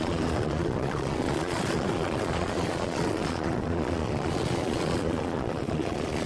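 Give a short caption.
Water rushing and splashing past the hull of a boat under way, with wind buffeting the microphone.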